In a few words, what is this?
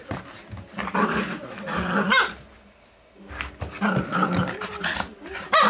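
dog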